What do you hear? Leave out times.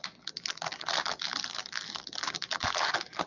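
A few light taps of cards and a plastic holder set down on a table.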